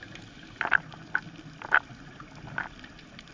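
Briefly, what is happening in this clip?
Scuba diver breathing through a regulator, heard underwater.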